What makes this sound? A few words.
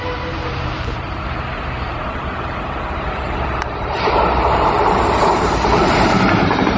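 diesel locomotive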